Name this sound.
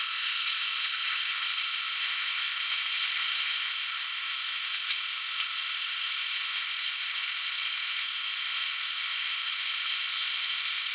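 blade sharpening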